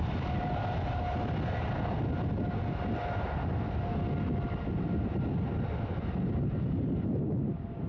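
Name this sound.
aircraft engine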